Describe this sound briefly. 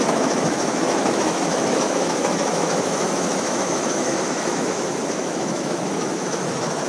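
Gauge 1 live-steam model of an LNER B12 locomotive running slowly along the track: a steady hissing rush of steam and wheels on rail, with a thin high tone held above it.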